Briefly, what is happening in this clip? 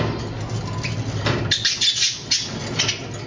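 A group of caged budgerigars chirping and chattering.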